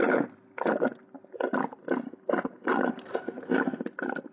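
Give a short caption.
Close-miked chewing and crunching of a McDonald's burger-and-fries meal, with dense mouth sounds. The chews come packed close together for most of the time.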